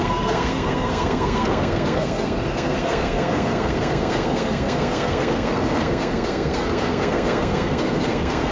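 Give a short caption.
R188 subway train accelerating.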